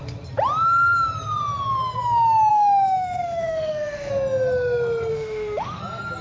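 Police escort motorcycle's siren wailing: a quick rise about half a second in, then a slow falling sweep lasting about five seconds, and a second quick rise near the end.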